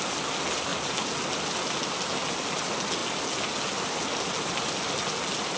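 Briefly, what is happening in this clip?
Heavy rain falling steadily, an even hiss of drops on surfaces.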